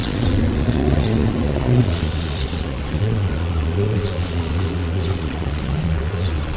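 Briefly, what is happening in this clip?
Motor engine running over a steady low rumble.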